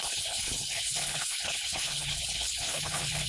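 Chopped onion, green chilli and garlic sizzling in hot oil in a steel kadhai, with a steel spatula scraping and clicking against the pan as it stirs. The onion is being fried lightly, not browned, before the leaves go in.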